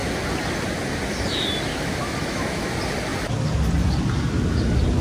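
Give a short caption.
Steady rush of water from the hydroelectric powerhouse's tailrace, with a few short bird chirps.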